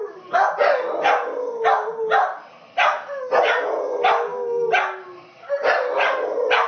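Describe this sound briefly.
Beagle-type hound howling and baying. A wavering howl comes first.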